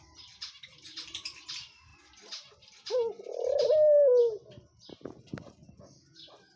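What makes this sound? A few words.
dove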